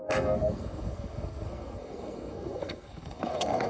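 Longboard wheels rolling over concrete pavement, a steady rough rumble, with a few knocks near the end, the loudest a single sharp clack.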